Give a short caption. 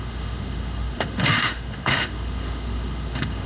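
Cooking noise: a steady low hum.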